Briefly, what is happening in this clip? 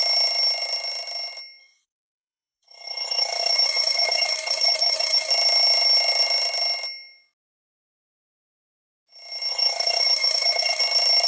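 Mobile phone ringing.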